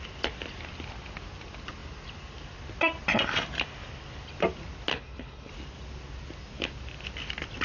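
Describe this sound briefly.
Scattered light clicks and taps of plastic toy horse figurines being handled and set down on a wooden plank, over a faint steady hiss.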